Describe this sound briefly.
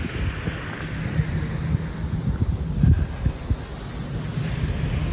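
Wind buffeting the microphone in a steady low rumble, with a soft wash of small waves on the beach.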